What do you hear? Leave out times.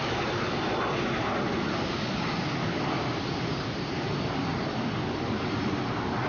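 Twin-engine business jet at takeoff power as it lifts off.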